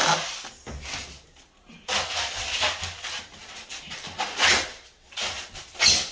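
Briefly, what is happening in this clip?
Cardboard box and styrofoam packing scraping and rustling in loud, irregular bursts as an electric bike is lifted out of its shipping box.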